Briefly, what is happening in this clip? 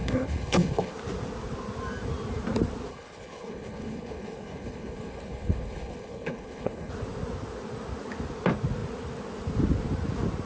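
A hive of honey bees buzzing steadily around an opened hive box, with bees crawling over the top bars. A few sharp knocks of wooden hive boxes being handled cut through the hum.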